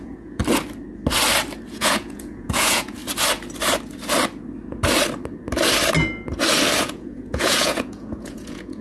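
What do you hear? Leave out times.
Young cabbage being shredded on a hand-held stainless-steel cabbage shredder.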